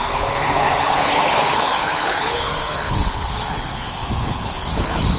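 Syma X8W quadcopter's four motors and propellers whining in flight, the pitch drifting up and down as the throttle changes.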